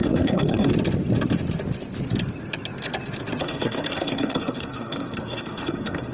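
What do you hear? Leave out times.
Bolts being tightened by hand with an Allen key and a 17 mm socket wrench: quick runs of metallic clicks and clinks of steel tools against the steel mounting plate.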